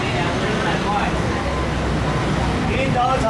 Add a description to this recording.
Walking through the traditional market, Zoom H4n +Rode NT4